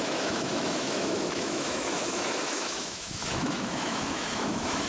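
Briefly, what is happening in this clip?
Wind rushing over the camera's microphone together with skis scraping on firm groomed snow during a steady downhill run, dipping briefly a few times.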